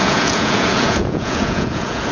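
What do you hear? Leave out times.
Niagara Falls: the steady rush of a huge volume of falling water, a constant dense noise without breaks.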